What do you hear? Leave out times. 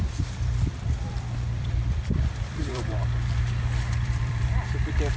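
Intermittent voices, short phrases and vocal sounds, over a steady low rumble.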